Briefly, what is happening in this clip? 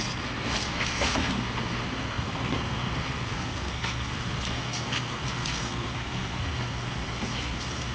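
Water rushing and splashing into a concrete fish-hatchery tank, churning the surface to foam, over a low steady hum, with a few light knocks scattered through.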